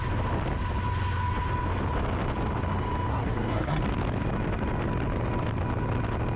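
Canadian National GE diesel freight locomotive running past at close range: a steady loud rumble of engine and rolling wheels, with a thin steady high whine above it.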